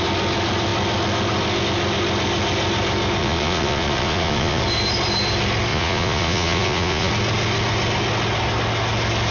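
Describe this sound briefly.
Freight train of tank cars rolling past behind two Union Pacific diesel locomotives: a steady low engine drone and the rumble of the cars.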